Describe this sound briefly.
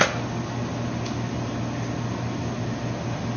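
Steady low mechanical hum of kitchen equipment.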